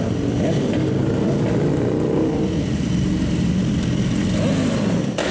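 Several sport motorcycles running together, their engines revving up and down. One bike pulls away near the end, with a short sharp burst of noise just before it.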